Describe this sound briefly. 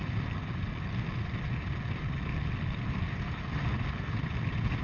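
Honda Forza 125 scooter's single-cylinder four-stroke engine running at road speed, mixed with wind noise.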